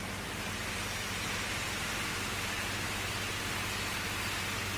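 Small artificial waterfall splashing down a rock wall: a steady rushing hiss, with a low steady hum underneath.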